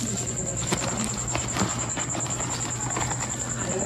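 Light clicks and rustles of a dynamic microphone and its coiled cable being handled in a cardboard box. Under them runs a steady high-pitched pulsing whine and a low hum.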